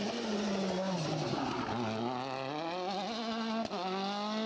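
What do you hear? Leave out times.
Rally cars, Opel saloons and a BMW E30, driven hard in turn. The engines rev up and fall away again and again through gear changes and lifts, with tyres skidding and squealing through the slides.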